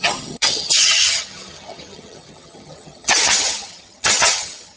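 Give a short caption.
Automatic pallet nailing machine at work: a light clatter of wooden boards and machine parts.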